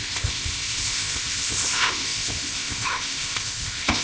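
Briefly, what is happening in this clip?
Blackened fish fillets and melting butter sizzling steadily on a Blackstone flattop griddle.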